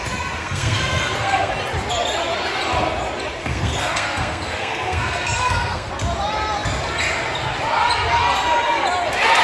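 Basketball bouncing again and again on a hardwood gym floor as a player dribbles, the thuds coming at an irregular pace in a large gym, with spectators talking over them.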